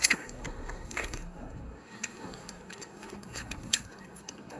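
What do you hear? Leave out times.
BMW M30 timing chain handled on its cam gear: loose metal links clinking and rattling against the sprocket as the chain is moved a link at a time to line up the cam timing, a scatter of small irregular metallic clicks with a few sharper ones.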